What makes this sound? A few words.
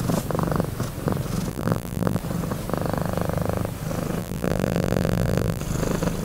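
cat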